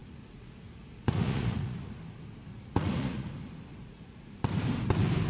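Aerial firework shells bursting: four sharp bangs, each fading off in a rumble over about a second. The first comes about a second in; the last two come close together near the end.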